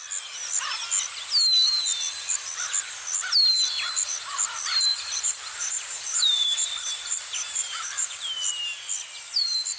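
Bird ambience: a bird gives short falling whistled calls every second or two over a steady, rapid high chirping of about three pulses a second.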